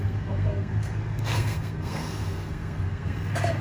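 A low, steady hum, with a faint, short breath about one and a half seconds in.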